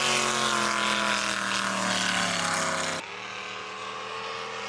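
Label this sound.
drag boat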